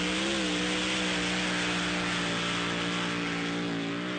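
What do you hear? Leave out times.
V8 hill-climb truck engine running with a loud, low rumble at low revs.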